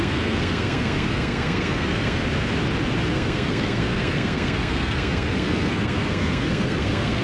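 Steady rushing wind roar from airflow over a camera mounted outside a Cessna 152 in flight, even and unchanging, with no distinct engine tone standing out.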